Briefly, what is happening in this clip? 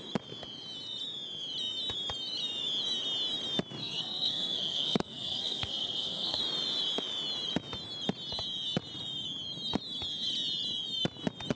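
Fireworks display: shells bursting in a rapid string of sharp bangs.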